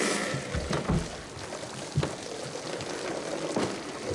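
Water spraying and splattering from a burst waterbed, a loud hiss in the first half second that then thins out. A few sharp knocks and thumps come about one, two and four seconds in.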